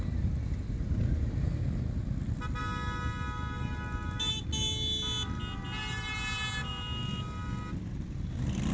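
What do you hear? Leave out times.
Several motorcycle engines idling and rumbling together.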